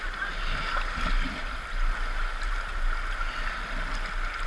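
River water rushing and sloshing right at a camera mounted on the side of an inflatable raft at the water line, an unbroken hiss with a low rumble of water buffeting the microphone.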